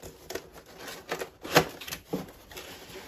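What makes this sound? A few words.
toy motor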